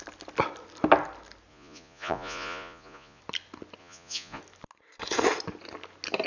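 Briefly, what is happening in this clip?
Close-miked chewing of gravy-soaked poutine fries and cheese curds: irregular bites and sharp mouth clicks throughout.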